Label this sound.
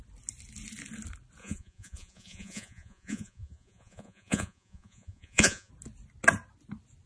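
slime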